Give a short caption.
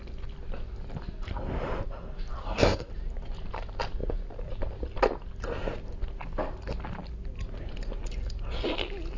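Close-up eating sounds of spicy fire-chicken (Buldak) instant noodles: repeated slurps of the noodles and wet chewing, with bites into a sauce-coated fried piece. Many short smacks and clicks, broken by a few longer slurps, over a faint steady hum.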